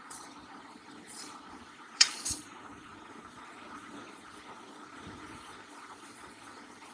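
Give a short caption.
Kitchen utensil scraping and clinking against cookware.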